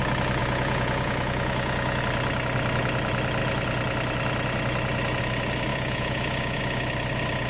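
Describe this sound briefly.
John Deere 35D mini excavator's Yanmar diesel engine idling steadily.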